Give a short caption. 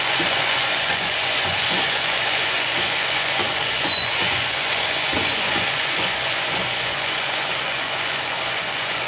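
Eggplant and peppers sizzling in a frying pan over a gas flame.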